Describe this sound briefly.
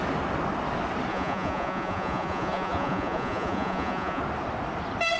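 Fertagus class 3500 double-deck electric multiple unit approaching slowly with a steady running noise of wheels and traction.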